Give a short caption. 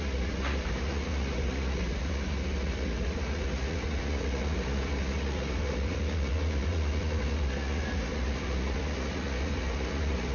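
Interior of a Scania Enviro400 MMC gas-powered double-decker bus on the move.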